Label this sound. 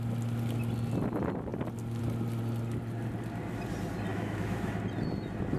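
boat engine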